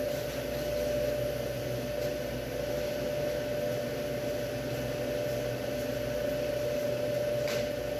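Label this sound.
machine hum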